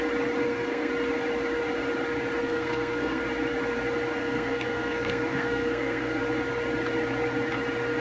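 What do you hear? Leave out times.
Steady electrical hum with one constant mid-pitched tone and a fainter higher one over a low hiss, and a few faint clicks scattered through it.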